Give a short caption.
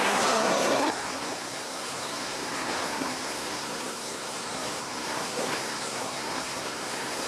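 F/A-18 fighter jet engines running loud on an aircraft carrier deck.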